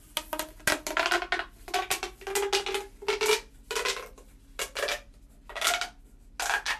One of those bendy straw tube things
bendable, bendy, hollow, noise-maker, pop, popping, snaps, toy, tube